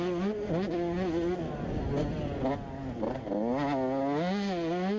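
Yamaha YZ125 125cc two-stroke single-cylinder engine revving hard and falling off again and again as the bike is ridden around a motocross track, the pitch climbing and dropping several times through gear changes and throttle chops.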